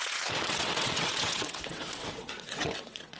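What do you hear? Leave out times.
A cardboard cereal box being opened and its plastic inner bag crinkling as it is pulled out.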